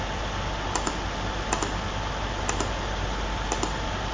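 Computer mouse button clicking about once a second, each click a quick double tick of press and release, as sketch contours are picked one by one. Under it runs a faint steady hiss with a thin hum.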